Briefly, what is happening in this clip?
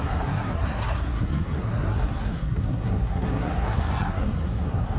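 Wind buffeting the microphone of a GoPro Hero8 while skiing downhill, a steady rumble, with skis hissing over packed snow in swells as the skier turns.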